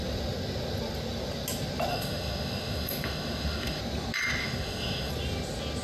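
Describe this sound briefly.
Kitchen containers and utensils being handled beside a dosa pan: a few light clicks and taps.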